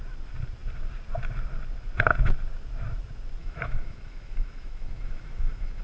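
Wind rumbling on a body-worn camera's microphone, with a few short huffs of hard breathing and knocks from climbing gear on rock in the first four seconds, the loudest about two seconds in.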